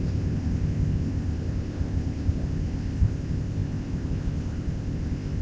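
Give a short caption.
Jet airliner cabin noise: a steady low rumble of engines and rushing air, heard from inside the passenger cabin as the plane comes in to land.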